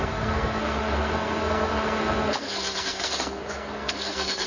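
Toyota 1SZ-FE four-cylinder engine running at idle with its throttle body freshly cleaned and the air filter off. About two and a half seconds in the sound changes, and a fast-pulsing hiss joins the steady engine note. The engine is misfiring, which the mechanic puts down to the unplugged connector that belongs on the air filter box.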